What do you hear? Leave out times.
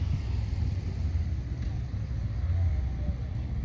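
Outdoor street ambience.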